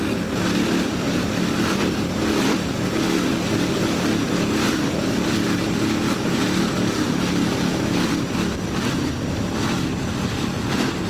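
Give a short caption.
Loud, steady engine drone with rushing wind noise, from craft running at high speed.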